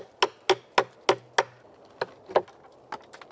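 Hammer poll of an OKNIFE Otacle A1 hatchet, sheath on, striking wood: about seven quick sharp knocks at three to four a second, then three lighter, slower blows.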